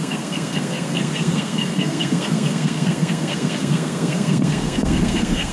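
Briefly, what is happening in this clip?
Outdoor ambience.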